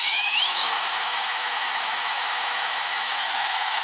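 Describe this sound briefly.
Handheld electric drill boring out pre-punched holes in a small metal bracket held in a vise.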